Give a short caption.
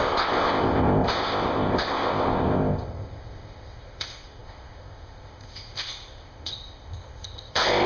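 Handgun shots echoing off the concrete walls of an indoor range.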